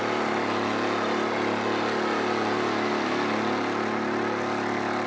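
Oliver Super 99's Detroit two-cycle three-cylinder diesel running loud and steady as the tractor drives toward and close past.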